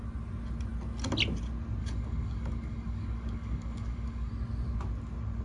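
Guinea pig nibbling greens held to its cage, with faint small crunching ticks. A chick peeps once, loudly, about a second in, over a steady low hum.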